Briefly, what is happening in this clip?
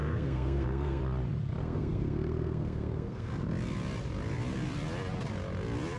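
Off-road racing dirt bike engines revving, the pitch rising and falling as the throttle is worked through a rock section.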